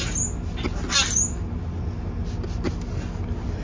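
Two quick spritzes from a hand trigger spray bottle of adhesive remover, about a second apart, the second louder, followed by a few faint ticks.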